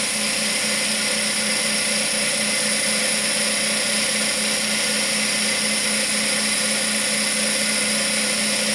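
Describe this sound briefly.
Wood lathe running steadily: an even motor hum with a high whine over it, unchanging throughout, with no sound of a tool cutting.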